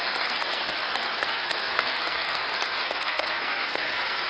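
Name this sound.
applause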